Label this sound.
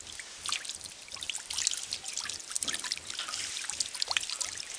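water splashing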